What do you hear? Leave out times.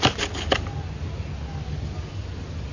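A wooden stick digging and scraping through coarse building sand in a plastic basin.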